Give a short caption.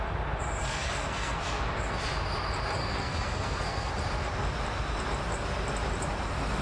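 ST44 diesel locomotive (a Kolomna two-stroke V12 diesel) running as it approaches and passes, hauling a train of loaded open wagons.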